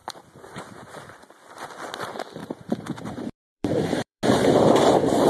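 Rushing noise of wind on a phone microphone and a snowboard sliding through fresh powder. It starts faint, grows louder from about one and a half seconds in, and cuts out twice briefly around the middle before running loud and steady.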